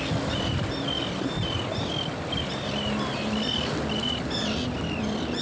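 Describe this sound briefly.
Terns calling over and over in short, sharp, quick notes, with sea water washing and splashing over rocks.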